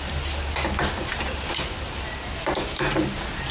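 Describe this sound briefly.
A Phillips screwdriver tightening small screws into the top of a wooden miniSpinner case: irregular faint clicks and ticks of the bit turning and seating, over a low steady hum.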